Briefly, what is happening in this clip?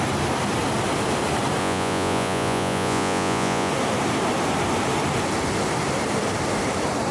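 Steady, even rush of river water pouring over a weir cascade.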